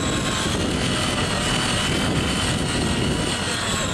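Small petrol engine of a mini power tiller running steadily, with a whine that wavers slightly in pitch.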